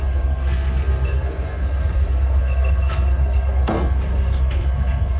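BNSF local freight train of boxcars rolling away along the track, a steady low rumble, with one sharp knock about three and a half seconds in.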